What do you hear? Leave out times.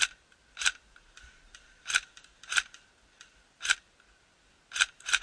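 Airsoft guns firing.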